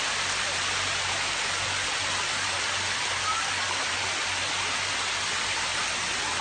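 Waterfall: a steady, even rush of falling and running water, easing off slightly near the end.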